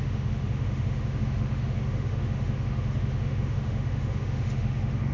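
Stroker car engine idling steadily, heard from inside the cabin as an even low drone. It is running at the stoichiometric air-fuel ratio at idle.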